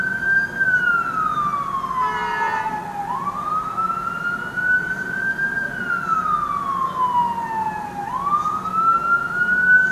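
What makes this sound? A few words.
ambulance siren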